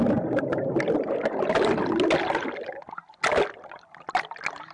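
Pool water churning and bubbling loudly around a camera's waterproof case held underwater, then a short splash about three and a half seconds in as the camera comes up to the surface, with a few drips and small splashes after it.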